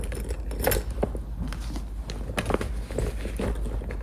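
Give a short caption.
Small objects being picked up and put into a handbag.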